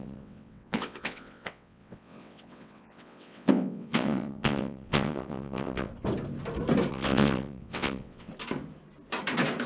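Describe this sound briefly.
Irregular clanks, knocks and rattles of scrap metal parts being handled and sorted by hand, in several bursts of clatter with quieter gaps between.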